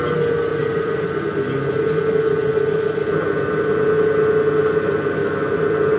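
Pottery wheel motor running with a steady whine, its pitch dipping slightly about half a second in.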